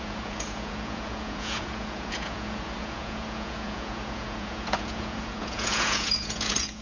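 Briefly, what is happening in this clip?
Metal hand tools and sockets clinking and rattling in scattered bursts.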